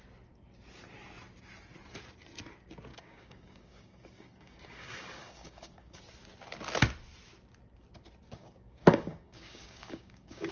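Cardboard box and paper-wrapped rolled canvas rustling and scraping as they are handled on a table, with two sharp knocks about two seconds apart in the second half, the second the louder.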